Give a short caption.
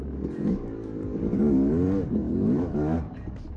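A 2007 Yamaha YZ250's 250 cc two-stroke single-cylinder engine revs up and down in short bursts on a dirt trail.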